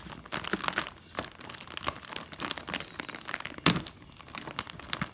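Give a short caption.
Clear plastic packaging bag around an airsoft rifle crinkling and rustling as it is handled and pulled open, on and off, with a few sharp snaps.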